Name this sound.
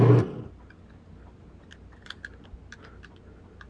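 drill press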